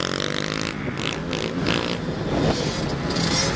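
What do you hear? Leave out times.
Small dirt bike engine running and revving, its pitch rising and falling as the rider throttles through corners and over jumps.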